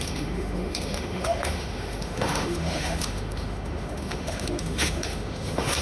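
Scattered light clicks and soft wet handling sounds as a large raw mrigal carp is gripped and turned by hand, with faint voices in the background.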